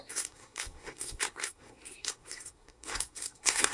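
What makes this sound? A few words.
bread knife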